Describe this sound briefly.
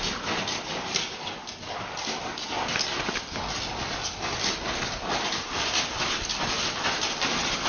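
A horse's hooves striking soft sand arena footing in a steady run of hoofbeats as it moves around under a rider.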